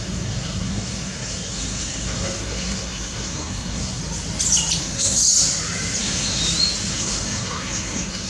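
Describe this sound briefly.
A fly buzzing steadily close by over faint forest background noise.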